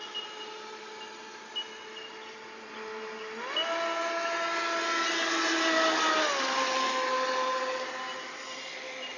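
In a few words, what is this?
RC boat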